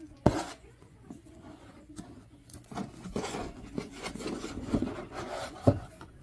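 Objects being handled at close range: rustling, with a sharp knock a little under half a second in and another about five and a half seconds in.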